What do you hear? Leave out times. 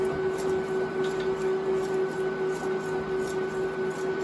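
A steady machine hum at one constant pitch.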